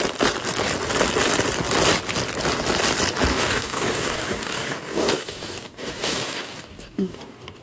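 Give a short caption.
Plastic Walmart shipping bag rustling and crackling as hands pull and work at it to open it, with many sharp crackles over a steady rustle.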